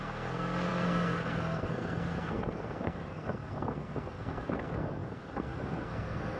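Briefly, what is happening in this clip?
Yamaha snowmobile engine running at low speed along a snowy trail.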